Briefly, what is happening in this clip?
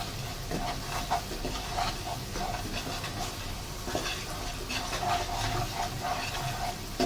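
Spice paste frying in mustard oil in a nonstick wok: a steady sizzle with repeated scraping strokes of a wooden spatula stirring it as the masala is fried down.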